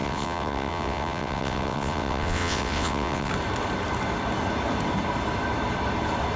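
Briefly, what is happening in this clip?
An ET2 electric train running at speed, heard from inside the passenger car: a steady rumble of wheels on the rails with a few sharp clicks.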